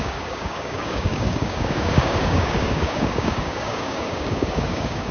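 Strong, gusty wind, gusting to about 44 mph, buffets the microphone with low rumbling, over choppy lake waves sloshing and breaking.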